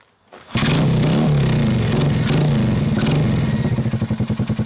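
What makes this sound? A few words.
motorcycle engine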